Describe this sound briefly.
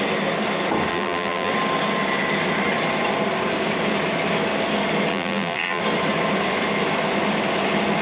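Cam grinder's wheel grinding a lobe of a solid-roller FE Ford camshaft under flowing coolant: a steady grinding hiss with a motor whine.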